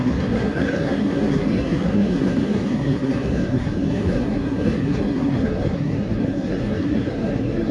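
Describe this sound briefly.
Freight train cars, mostly empty flatcars, rolling past close by.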